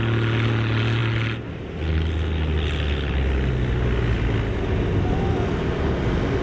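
Air-cooled Deutz diesel tractor engine running under heavy load as it pulls a tractor-pulling weight sled. Its note drops lower, with a brief dip in loudness, about one and a half seconds in, then holds steady.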